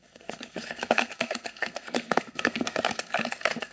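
Glue-and-air-freshener slime being stirred briskly with a toothbrush in a plastic container: rapid, irregular clicking that starts about half a second in. The slime is still sticky and more air-freshener activator is being mixed in.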